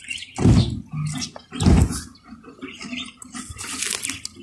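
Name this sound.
knock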